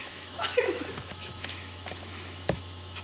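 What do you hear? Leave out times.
A few sharp clicks of a spoon tapping against a cup.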